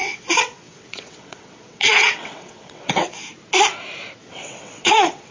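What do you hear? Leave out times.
Baby babbling and laughing in a string of short, high-pitched bursts.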